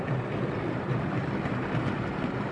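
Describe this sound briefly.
Steady rolling noise of a passing train, with a few faint ticks, from the edited-in Class 47-based diesel sound option laid over the model train.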